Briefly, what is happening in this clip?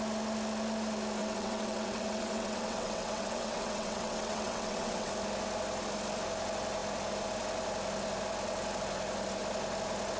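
Pontiac 151 cubic-inch Iron Duke inline-four with throttle-body fuel injection idling steadily.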